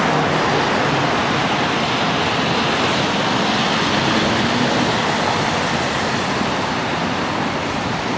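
Road traffic noise: a steady wash of passing vehicles that slowly fades.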